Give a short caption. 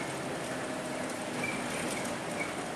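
Cabin noise of a Scania K230UB single-deck bus under way, its five-cylinder diesel running with a faint steady whine over tyre noise from the wet road. Occasional clicks and short squeaks come from the interior fittings.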